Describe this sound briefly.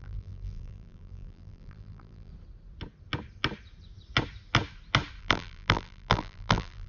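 Hammer nailing weathered wooden planks together.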